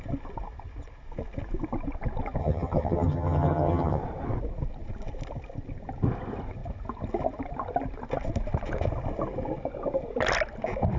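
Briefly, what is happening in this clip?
Water moving against the camera, a muffled low rushing and gurgling that swells and fades, with a few sharp clicks or knocks.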